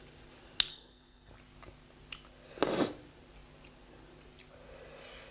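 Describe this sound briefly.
Close-miked eating of butter naan with curry.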